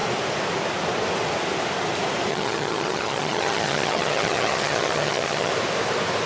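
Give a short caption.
River rapids rushing over rocks: a steady, unbroken rush of water.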